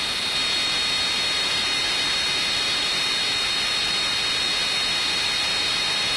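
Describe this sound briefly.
Welling universal brushed AC washing-machine motor running flat out with no load: a loud, steady high whine over the hiss of brushes on the commutator.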